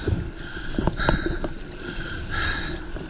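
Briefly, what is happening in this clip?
Stand-up paddleboard being paddled through seawater.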